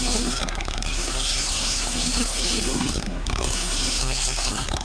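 Steady wind noise buffeting the microphone over the low, even hum of a small fishing boat's motor running at trolling speed.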